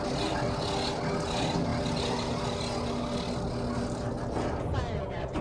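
A steady, engine-like rumble with a held low hum runs through, and voices too faint to make out sit under it. Near the end a few brief voice-like sounds rise and fall in pitch.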